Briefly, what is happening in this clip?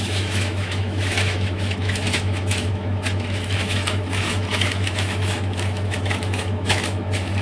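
Metal spatula scraping and smoothing whipped-cream frosting on a cake, with many short scrapes and light taps as the excess cream is wiped off on the rim of a tub. A steady low hum runs underneath.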